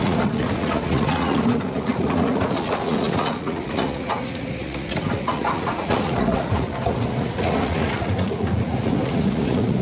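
Kobelco hydraulic crawler excavator working: its diesel engine runs steadily while rock and the steel bucket knock and clatter over and over.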